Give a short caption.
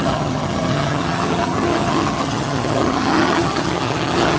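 Pickup truck engine running hard under load as it drags a pulling sled down the track, the pitch wavering up and down.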